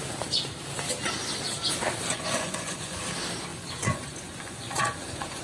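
A few sharp, faint knocks and clinks from a soot-blackened metal kettle being gripped and lifted out of a clay stove pit, the two clearest a little past halfway and about a second later.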